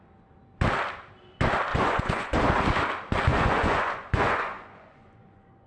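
A firecracker going off in a rapid string of loud cracks and bangs. It starts about half a second in with a single crack, runs for about four seconds as a dense volley, and ends with one last bang.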